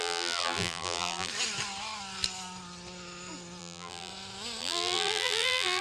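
Nitro RC truck's small glow-fuel engine revving in high, wailing bursts, with a sharp thud about half a second in. It settles to a steady lower note for a few seconds, then revs hard again near the end.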